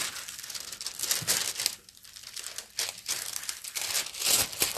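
Clear plastic protective film on a diamond painting canvas crinkling as it is lifted from the sticky canvas and handled. It comes in irregular bursts, with a short lull about two seconds in.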